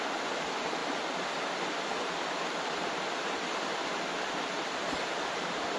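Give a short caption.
Steady, unbroken rushing of flowing water.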